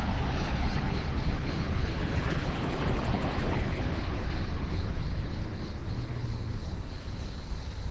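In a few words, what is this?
traffic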